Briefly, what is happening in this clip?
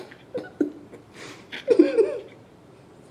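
Stifled laughter.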